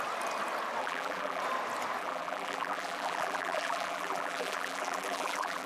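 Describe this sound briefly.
Small waves lapping and trickling at the lakeshore, a steady soft water sound with scattered small ticks.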